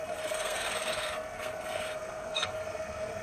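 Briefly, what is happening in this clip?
Wood lathe running with a steady hum while a hand-held turning chisel cuts a spinning redwood vase, giving a rough scraping, rasping noise that swells and drops with each pass of the tool.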